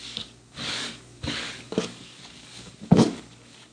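Hands handling and folding small fabric trousers on a tabletop: soft cloth rustling and hands brushing over fabric and table, with a soft thump just after three seconds in.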